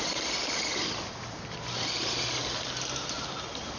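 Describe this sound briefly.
Electric RC 6x6 pickup truck driving over dry leaf litter: a motor and gear whine with rustling and crunching of leaves.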